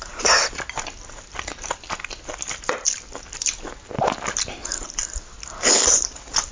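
Close-up eating sounds of a person chewing braised pork with preserved mustard greens: wet chewing with many sharp mouth clicks and smacks, and two louder hissing slurps as strands of food are sucked in, one near the start and one near the end.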